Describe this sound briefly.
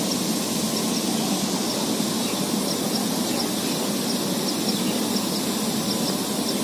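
Steady hiss of many pop-up lawn sprinklers spraying water over grass, with birds chirping over it.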